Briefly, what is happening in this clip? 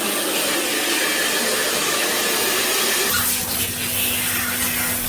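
Water running steadily from a tap or shower hose in a grooming tub.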